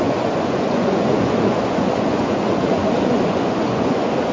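River water rushing steadily past, an even unbroken noise.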